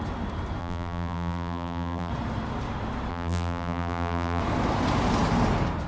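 Road traffic noise with a vehicle passing close by, swelling to its loudest about four and a half seconds in and then dropping away sharply; a brief hiss sounds a little earlier.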